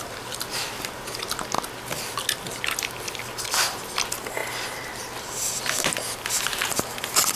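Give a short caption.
Boston terrier chewing and ripping at a plush stuffed toy: scattered short scratchy snaps and rustles.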